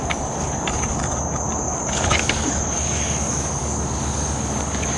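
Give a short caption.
Open-water ambience from a kayak: a steady low rumble of wind and water under a constant high-pitched insect drone, with scattered light clicks and knocks from fishing tackle being handled.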